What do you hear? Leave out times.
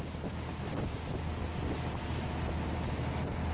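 Small ferry boat under way: its engine drones steadily, with wind buffeting the microphone and the rush of water from the wake.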